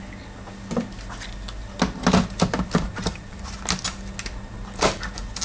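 Plastic parts on the underside of a laptop being pressed and clicked back into place by hand: a scattered series of light clicks and taps, the sharpest near the end.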